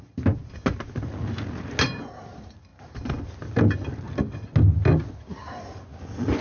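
Aluminum bed-support rails of a convertible dinette being popped out of their slots and handled: a series of sharp knocks and clatters, the loudest about three and a half and four and a half seconds in.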